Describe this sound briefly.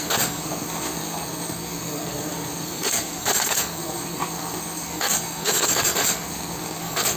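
Pneumatic upholstery staple gun firing staples to fasten fabric on a sofa seat cushion.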